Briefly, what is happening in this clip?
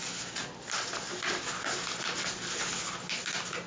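A sheet of paper rustling and crackling as it is folded and creased flat against a tabletop, fingers pressing along the fold.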